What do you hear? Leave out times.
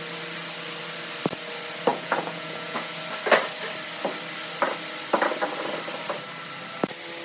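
Scattered, irregular knocks and clunks of solid wooden blocks: heavy bed legs set down on a concrete floor and a timber rail fitted into their slotted tops. A steady low hum runs underneath.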